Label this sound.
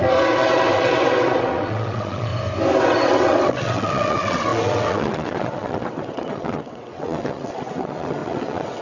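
train horn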